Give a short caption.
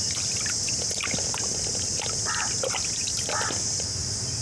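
Wild mangoes being washed by hand in a pot of water: sloshing and trickling with many small splashes and knocks as the fruits are rubbed and moved about. A steady high-pitched insect drone continues underneath.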